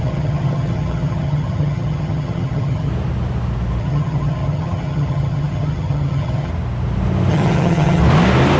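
Buggy's 6.2-litre L92 V8 with an LSR camshaft idling steadily on a chassis dyno. About seven and a half seconds in it revs up, getting louder and rising in pitch, then falls back near the end.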